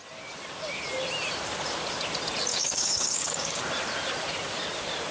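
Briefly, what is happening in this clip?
Light outdoor ambience with small birds chirping and calling.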